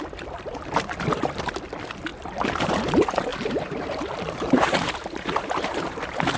waves of Nida, water on breaker #2
waves of Nida water sounds